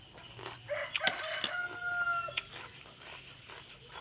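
A rooster crows once, starting about a second in: a call of about a second and a half that rises and then ends on a long held note.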